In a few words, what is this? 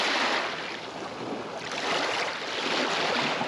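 lake waves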